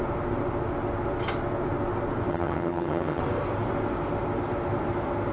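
Cabin noise of a Kyoto City Bus under way: the engine and road noise run steadily with a constant hum, and a single sharp click sounds about a second in.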